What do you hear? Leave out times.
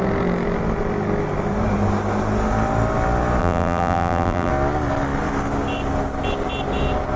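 Yamaha R15 V3's single-cylinder engine under way, heard from the rider's seat with wind rush.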